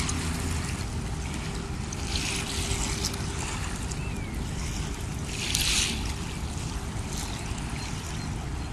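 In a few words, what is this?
waves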